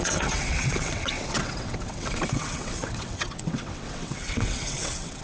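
Scattered short knocks and clicks of fishing gear being handled aboard a boat, over a low steady rumble.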